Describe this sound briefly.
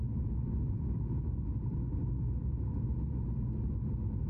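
Steady cabin noise of a Boeing 737-900ER on final approach, heard from a window seat beside the wing: a loud, even rumble of airflow and CFM56-7B engines with a steady hum and a higher whine held above it, unchanging throughout.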